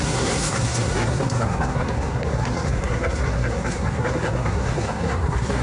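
Dog panting in quick, even breaths.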